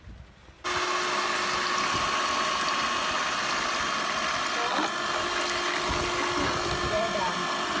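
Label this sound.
hand mixer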